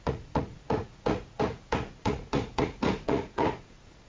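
Claw hammer driving small nails into the back panel of a flat-pack desk: a run of about thirteen quick, even taps, about three a second, the last few the loudest, stopping just before the end.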